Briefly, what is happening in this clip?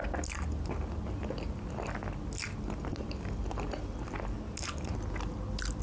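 Close-miked mouth sounds of eating creamy spaghetti: noodles slurped off a fork and chewed.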